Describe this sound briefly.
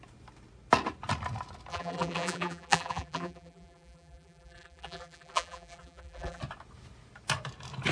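Hard plastic toy figures and toy buses being handled and set down on a tabletop: bursts of rapid clicking and clattering, in about six clusters with quiet gaps between.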